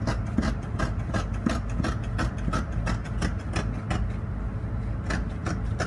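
Scissors snipping through folded fabric, cutting a sleeve curve in short strokes about three a second, over a steady low hum.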